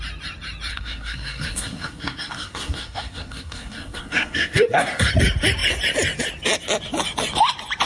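A person laughing in quick, rhythmic bursts, louder and higher-pitched from about halfway through.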